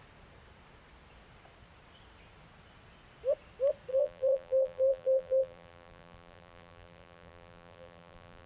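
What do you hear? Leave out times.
White-eared brown dove giving its hooting call.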